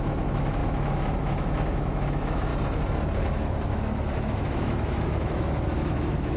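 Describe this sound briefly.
The inboard engine of a 1970s canal cruiser running steadily under way, heard from inside the cabin, with a loose floorboard rattling over the drone.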